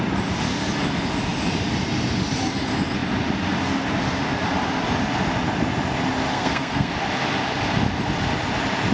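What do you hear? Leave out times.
Caterpillar 5130 hydraulic excavator working under load: its big diesel runs steadily with the hydraulics as the bucket digs and swings. A few brief high hissing surges come and go.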